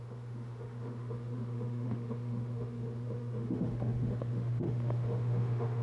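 A steady low hum, with rustling and a few sharp clicks in the second half.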